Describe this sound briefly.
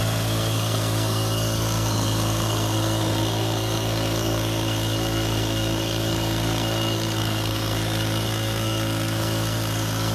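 Small petrol engine of a Sprayman spray pump running steadily at constant speed while it drives a high-pressure water jet, with a thin high whine over the engine note.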